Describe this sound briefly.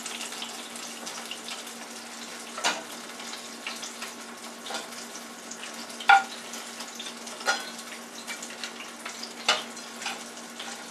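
Battered raw yam slices deep-frying in the oil of a Farberware electric deep fryer: a steady sizzle with a low hum underneath.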